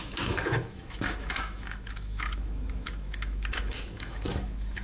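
Irregular light clicks and taps of a plastic telephone handset being handled, its casing held together in the hands.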